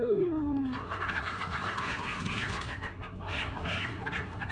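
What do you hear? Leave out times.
Live chickens.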